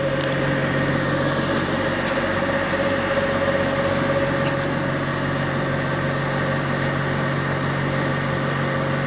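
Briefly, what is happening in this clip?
Sawdust charcoal briquette-making machinery, a screw briquette press and a sawdust dryer, running with a continuous loud hum and drone.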